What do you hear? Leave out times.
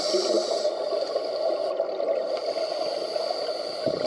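Scuba breathing through a regulator underwater.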